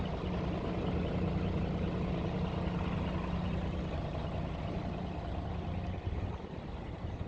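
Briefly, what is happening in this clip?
Scania R340 truck's diesel engine idling steadily.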